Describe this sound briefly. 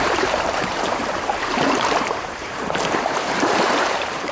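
Small waves lapping and splashing at the water's edge.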